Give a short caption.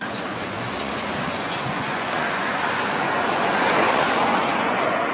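Road traffic noise.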